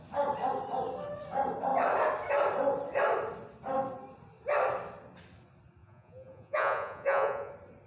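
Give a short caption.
Dogs barking repeatedly.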